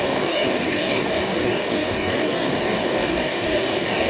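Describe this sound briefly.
Steady rolling noise of a passenger train running at speed on its rails, heard from inside the rear end of the last car. It is even throughout, with no rail-joint clicks.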